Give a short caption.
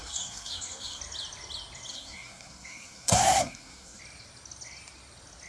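Flamethrower exhaust on an air-cooled VW Beetle firing repeatedly.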